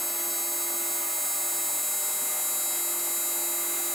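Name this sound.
welder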